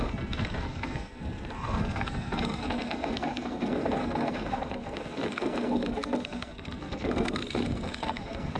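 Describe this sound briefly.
Mountain bike riding fast downhill on a dirt trail: tyres rolling over dirt and stones with the bike rattling over the bumps, and wind buffeting the microphone.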